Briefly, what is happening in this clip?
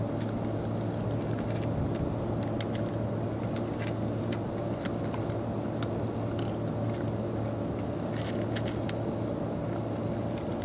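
Two cats crunching dry kibble from bowls: many small, sharp crunches scattered irregularly, over a steady low hum.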